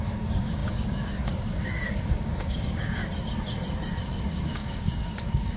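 Airbus A320-family jet airliner climbing away after take-off, heard from afar as a steady low rumble. A crow caws twice, about one and a half and two and a half seconds in.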